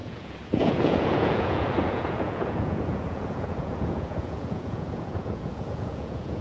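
Thunder: a sudden sharp clap about half a second in, then a long rumble that slowly fades over several seconds, over steady rain.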